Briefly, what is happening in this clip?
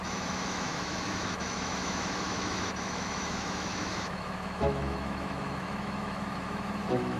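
Huina RC dump truck giving off a steady engine-like idling hum.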